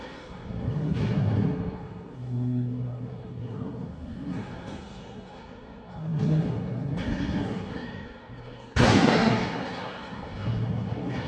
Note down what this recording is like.
wed 06.08.2008, 17:00, after funeral feast in public hall, men moving chairs and tables back to the store